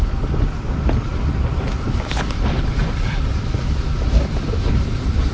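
Car driving slowly over a muddy dirt road, heard from inside the cabin: a steady low rumble of engine and tyres, with a few light knocks.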